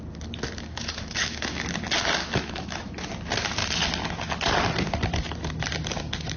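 A trading card pack's wrapper being torn open and crinkled by hand, with irregular rustling that is loudest twice, about two and four and a half seconds in.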